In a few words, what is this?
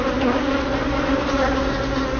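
honey bees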